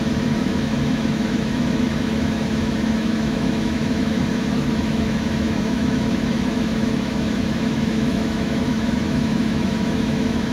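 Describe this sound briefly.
Steady electric fan hum with a constant low drone and an even hiss, unchanging throughout.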